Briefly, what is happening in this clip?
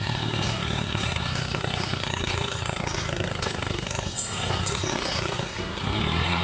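Tractor diesel engine running steadily with a low chugging rhythm.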